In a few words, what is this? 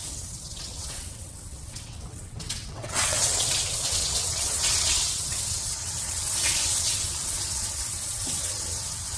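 watering can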